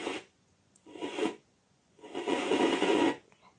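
Blaupunkt CLR 180 WH clock radio's speaker giving short bursts of FM static as the tuning knob is turned between stations, cutting out between steps. Three bursts, the last one longest and loudest at about a second.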